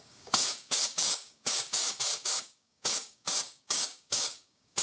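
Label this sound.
sand blaster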